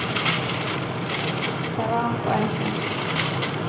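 Paper rustling and crinkling as a sheet is pulled off a roll and handled.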